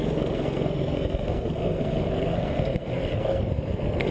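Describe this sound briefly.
Racing go-kart engine heard from on board at close range, running hard and continuously, its note rising and falling slowly with the throttle through the corners.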